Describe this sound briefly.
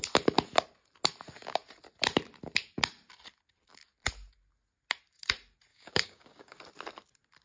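Thin plastic wrapper being peeled and torn off a plastic surprise egg, in sharp crackles and clicks.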